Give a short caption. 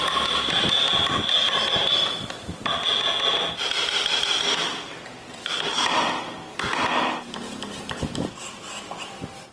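An electric power tool cutting into wood in a long continuous run, its motor whine wavering slightly under load.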